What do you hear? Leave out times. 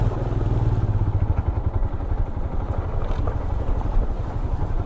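Single-cylinder Royal Enfield Himalayan 411 engine running under way on a rough off-road track.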